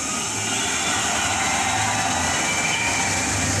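Steady low background noise: an even hiss with a low hum underneath, slowly growing a little louder.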